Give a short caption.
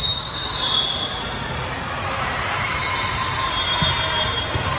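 Indoor volleyball rally.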